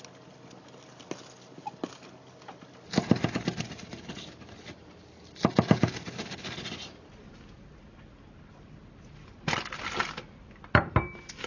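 Plastic cling wrap crinkling around a bagel sandwich, and a knife sawing through the wrapped bagel in two crackly bursts. Near the end the wrap crinkles again and there are a few sharp knocks as the cut halves are handled.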